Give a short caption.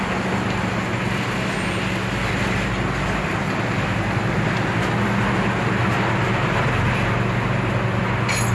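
Steady traffic and engine noise from nearby road vehicles, with a low hum throughout.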